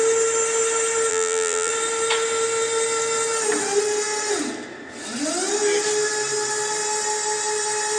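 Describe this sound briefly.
Jungheinrich EKS 110 order picker's electric hydraulic lift motor whining as it raises the operator platform.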